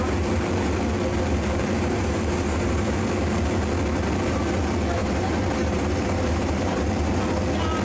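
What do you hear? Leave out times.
Diesel-electric locomotive engine running steadily while the locomotive stands still, a constant low drone with a few steady hum tones above it.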